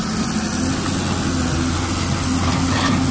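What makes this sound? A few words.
excavator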